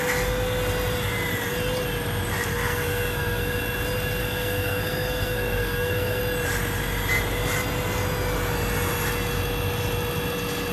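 Scale RC excavator, a Volvo EC360 replica, running with a steady whine from its motor while it swings and digs.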